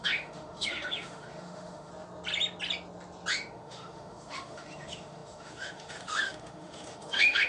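Budgerigars in an aviary giving short, sharp chirps and squawks, about eight scattered calls with the loudest near the end, over a faint steady hum.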